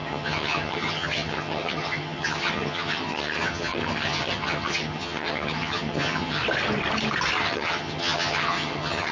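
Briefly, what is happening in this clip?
A hand swishing and sloshing sugared water in a large plastic basin beside a heap of flour, stirring it to dissolve the sugar for bread dough, with irregular splashy strokes.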